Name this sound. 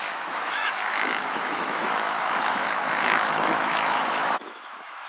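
engine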